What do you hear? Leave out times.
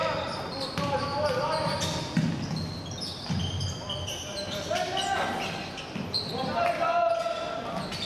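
Live basketball game in a large, echoing hall: the ball bouncing on the hardwood court as players dribble, with shouted voices from players and coaches throughout.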